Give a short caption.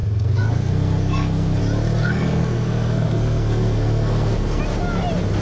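Polaris RZR side-by-side engine running as it drives up a rough, snowy dirt trail.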